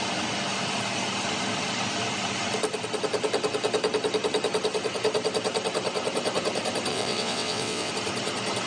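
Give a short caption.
Metal lathe running, turning down a steel shaft with a cutting tool.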